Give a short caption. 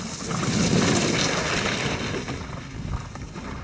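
Horse cantering through snow while towing a snowboarder.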